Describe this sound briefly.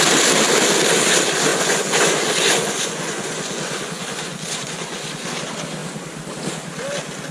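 A sled sliding down a snowy slope.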